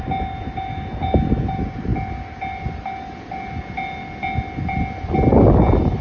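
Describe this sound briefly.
A railway level-crossing warning bell ringing in a regular, rapid pulse as a train approaches, with loud gusts of rumbling noise at intervals.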